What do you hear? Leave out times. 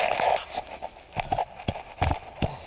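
Square-bladed digging shovel chopping into frozen soil.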